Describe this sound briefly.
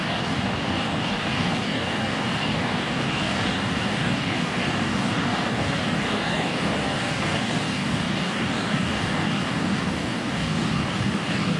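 John Deere S790 combine running steadily while harvesting standing corn.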